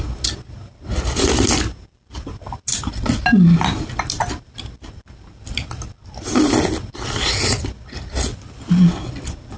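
Close-miked chewing of soft chicken wontons in soup, in several bouts of wet mouth noise, with a few short clicks of a ceramic soup spoon against a glass bowl.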